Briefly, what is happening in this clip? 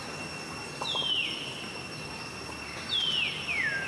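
Newborn macaque crying.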